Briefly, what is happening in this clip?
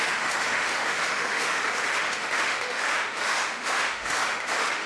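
Concert audience applauding.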